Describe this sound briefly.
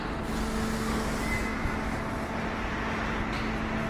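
Pneumatic machinery on a bag-palletizing line: a steady machine hum with compressed air hissing out in short bursts several times, as valves vent the air cylinders.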